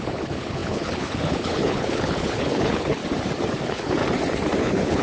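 Wind buffeting the microphone over the steady rush of surf breaking on the beach.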